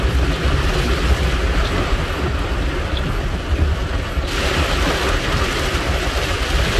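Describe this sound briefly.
Heavy rain falling on a car's roof and windshield, heard from inside the cabin, over a steady low rumble of the car driving on a wet road.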